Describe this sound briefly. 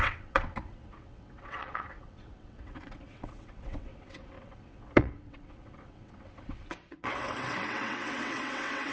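Blender blitzing pomegranate seeds into juice.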